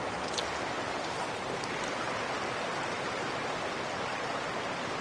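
A river's flowing water, a steady, even rush.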